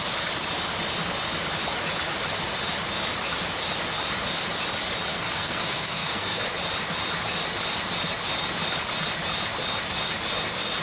頂草楠, 桃米里Puli Township - Cicadas called
Cicadas called, Stream sound, Frogs called
Zoom H2n MS+XY
Nantou County, Taiwan